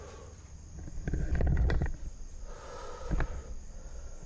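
Crickets chirping steadily in the night, with a loud stretch of rustling and knocks about a second in as the handheld camera is moved, and a single sharp click later on.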